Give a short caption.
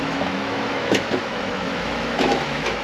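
Jeep Wrangler Rubicon engine running steadily as it crawls up a sandstone rock ledge.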